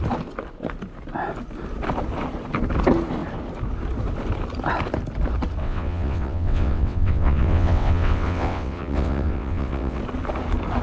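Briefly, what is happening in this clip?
Hardtail mountain bike riding fast down a dry, rocky dirt trail: tyres rolling over dirt and roots.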